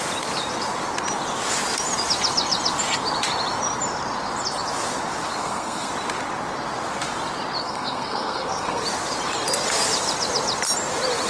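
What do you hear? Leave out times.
Small birds singing in short rapid trills and chirps over a steady outdoor hiss, with a few sharp clicks.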